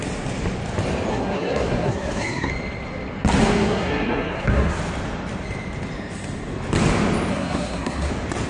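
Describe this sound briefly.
Boxing sparring: dull thuds of gloved punches landing and footsteps shuffling and stamping on the ring canvas.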